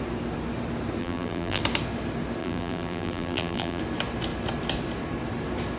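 Light, sharp clicks of a screwdriver working screws out of a laptop's plastic bottom case, in small clusters and single ticks.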